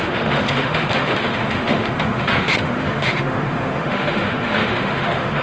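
Steady rumble and hum of a container ship under way in rough monsoon seas, with scattered clicks and rattles, the sharpest a few between about two and a half and three and a half seconds in.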